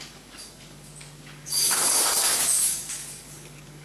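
Plastic measuring spoon scraping through powdered peanut butter in its jar and tipping it into a blender cup of ice: one soft, rustling scrape lasting about a second, starting near the middle.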